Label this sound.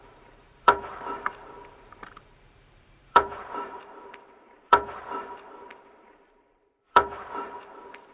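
sound effect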